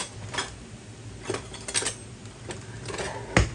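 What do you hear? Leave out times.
Glass salt jar with a metal clasp lid and small kitchen utensils being handled on the counter: a string of separate clinks and knocks.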